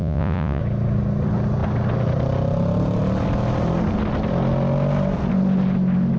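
Sport motorcycle's engine running under way, its pitch rising a couple of times as it accelerates.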